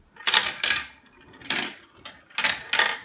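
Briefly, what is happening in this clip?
A glass marble clattering down a plastic marble-run track in about four short rattling runs, with a few light ticks between them.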